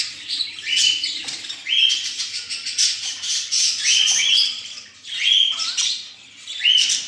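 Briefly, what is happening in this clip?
Budgerigars chirping.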